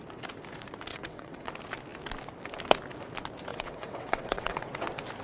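Wood fire crackling in a fireplace: irregular pops and snaps from the burning logs over a soft hiss, with one sharp pop a little past halfway that is the loudest.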